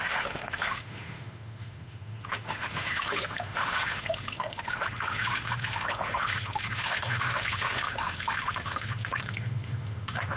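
Water splashing and trickling as hands scoop bath water from a tub and pour it over a dog's back. It drops quieter for a second or so about half a second in, then carries on in irregular splashes and dribbles.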